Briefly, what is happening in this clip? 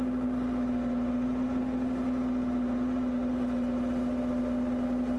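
Bobcat E55 mini excavator running at a steady high throttle, driving the hydraulic motor of a 42-inch Blue Diamond rotary brush cutter as it cuts tall grass and brush. The sound is a steady hum with one strong tone that barely changes.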